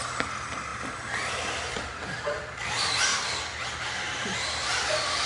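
Brushless electric motor of a Traxxas Rustler VXL RC truck whining, its pitch rising and falling as the truck speeds up and slows, with tyre noise on a hard tile floor.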